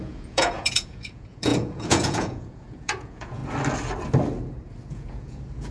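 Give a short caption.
Trailer air-line couplings and coiled hoses being handled on a prime mover's chassis: a series of sharp metallic clicks and knocks.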